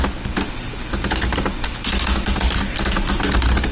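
Typing on a computer keyboard: scattered keystrokes at first, then a quicker run of keys from about two seconds in.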